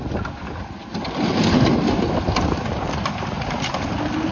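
Recyclables tipped from bins into the hopper of a Heil split rear-loader garbage truck, clattering and knocking over the truck's running engine. It gets louder about a second in, and a steady hum joins near the end.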